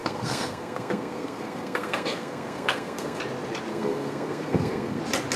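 Room tone with a steady faint hum and a handful of short, sharp clicks and taps at irregular intervals, two of them close together near the end.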